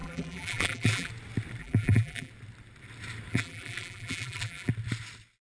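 On-board camera sound of skiing through deep powder snow: a steady low hum with irregular sharp knocks and clacks from the skis and poles, cutting off suddenly about five seconds in.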